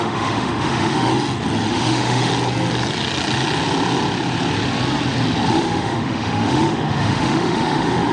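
Several demolition derby pickup trucks' and SUVs' engines revving at once: a loud, steady mass of engine noise with pitches rising and falling as drivers push and back off.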